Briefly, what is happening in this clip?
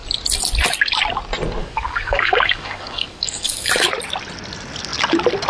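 Canoe paddle strokes in calm lake water.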